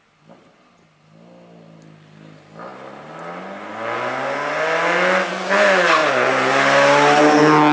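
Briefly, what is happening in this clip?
2003 Honda Civic EX's D17A2 1.7-litre four-cylinder, running an Invidia catback, a DC 4-2-1 race header with no catalytic converter and an AEM cold air intake, accelerating hard.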